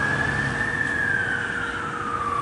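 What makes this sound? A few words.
siren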